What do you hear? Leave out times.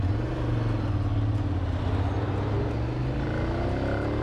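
Ducati Monster 696's air-cooled L-twin engine accelerating away through the gears.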